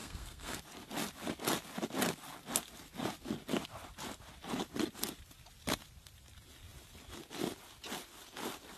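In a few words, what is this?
fish scraping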